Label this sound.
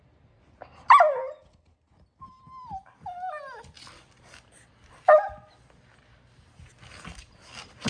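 dog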